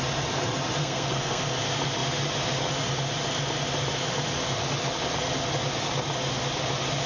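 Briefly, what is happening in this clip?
Steady rush of airflow over the canopy inside a DG-505 glider's cockpit on aerotow, under the constant low drone of the tow plane's engine and propeller ahead.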